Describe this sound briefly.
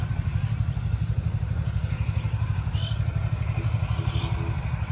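A low, steady engine-like drone from an unseen motor.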